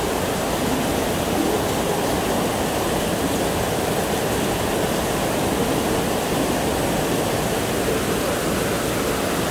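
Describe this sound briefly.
Heavy rain pouring down in a steady, even rush, heard from under a covered walkway with glass side panels.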